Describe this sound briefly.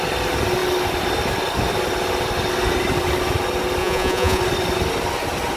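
iRobot Roomba i7 robot vacuum running while sitting in place: a steady motor hum with a thin high whine above it.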